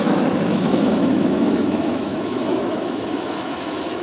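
Su-30MKM fighter's twin AL-31FP turbofan engines, heard as jet noise from an aircraft passing overhead. The noise is loudest in the first two seconds, then fades as the jet flies away.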